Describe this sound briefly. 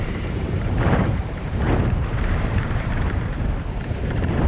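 Wind buffeting the microphone over the rumble of mountain bike tyres rolling on a hard-packed dirt trail.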